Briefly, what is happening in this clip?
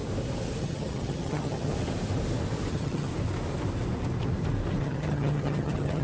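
Automatic car wash heard from inside the car's cabin: a steady rush of spray water and spinning cloth brushes against the body and windows.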